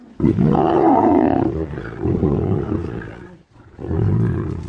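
Lions growling at one another while they feed on a zebra kill, squabbling over the carcass: one long rough bout starting about half a second in, then a shorter one near the end.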